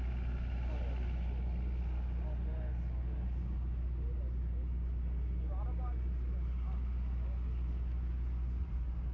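A car engine idles steadily with a constant low hum, and scattered crowd voices are faintly heard over it.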